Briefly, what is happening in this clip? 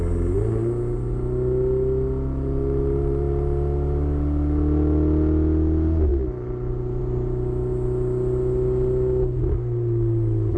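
Ferrari 488 Spider's twin-turbo V8 engine and exhaust under way, its note holding or rising slowly.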